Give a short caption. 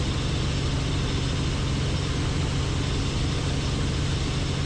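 Helicopter engine and rotors running with a steady, unchanging drone.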